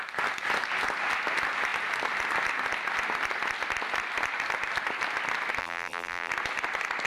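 Audience applauding: a dense burst of clapping breaks out suddenly and keeps going steadily.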